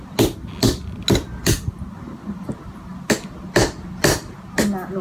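Repeated sharp knocks as a cooked crab's shell is struck to crack it open: four blows in quick succession, a pause of about a second and a half, then five more.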